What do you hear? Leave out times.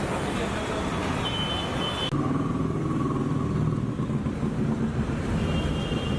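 Street traffic noise with voices in the background and brief high beeps, like horn toots, now and then.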